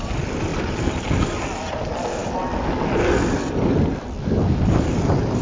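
Wind buffeting the microphone over the steady rumble and crunch of a Commencal mountain bike's tyres rolling fast down a gravel trail.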